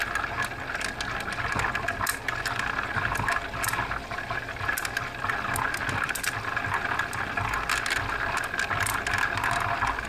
Sound effects > Natural elements and explosions
Water swirling with bunch of clattering.